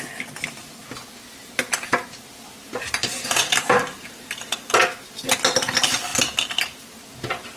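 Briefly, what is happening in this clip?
Plastic toy kitchen pieces being handled: light hard-plastic clacks and knocks as toy cups and velcro toy food are picked up and set down.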